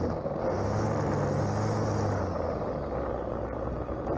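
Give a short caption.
String trimmer (strimmer) running steadily.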